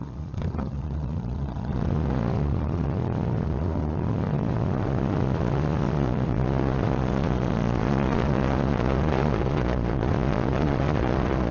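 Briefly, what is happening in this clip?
Motorcycle engine running at speed under a wash of wind and road noise.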